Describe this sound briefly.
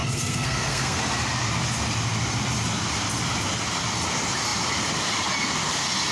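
Container freight train passing through a station on flat wagons.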